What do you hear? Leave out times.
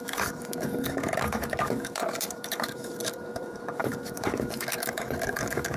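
Tool and metal handling on vintage Autolite electric trumpet horns during disassembly: a screwdriver and the horns' metal brackets and bells give scattered clicks, knocks and metallic clinks. A faint steady hum runs underneath.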